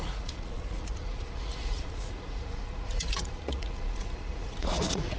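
Low, steady rumble of a car idling, heard inside the cabin, with a few sharp clicks about halfway through and a short metallic clatter near the end from the wheelchair restraint fittings being handled.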